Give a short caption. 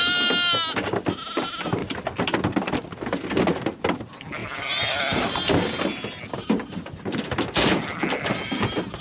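Ewes and young lambs bleating, many overlapping wavering calls as they are let out of a livestock trailer and call to find each other, with scattered knocks from the trailer's ramp as they come down it.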